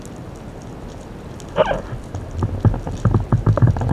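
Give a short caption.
Underwater sound during a spearfishing dive: a faint, steady crackle of tiny clicks.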